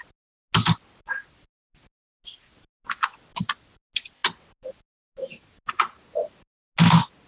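Computer keyboard typing: faint, irregular key clicks, with a louder click near the end.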